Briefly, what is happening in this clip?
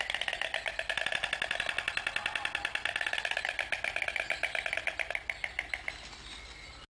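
White storks clattering their bills, a rapid rattling run of clicks that swells and eases in waves: the storks' bill-clattering display.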